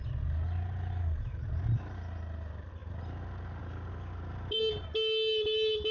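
Scooter's electric horn honking: a short toot about four and a half seconds in, a longer run of beeps broken by brief gaps, and another short toot near the end. Under it, the low running rumble of the moving scooter and wind on the microphone.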